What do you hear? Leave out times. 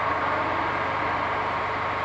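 Steady background hum with an even hiss, unchanging throughout.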